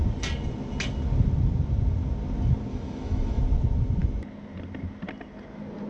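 Two sharp metallic clinks, about half a second apart, as lengths of steel angle iron are handled and lined up on concrete. They come over a steady low rumble and hum, and the rumble drops away abruptly about two-thirds of the way through.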